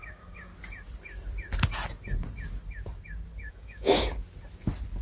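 An animal's short, high chirps repeating about three times a second, stopping about four seconds in, followed by one short, sharp breathy burst, the loudest sound here.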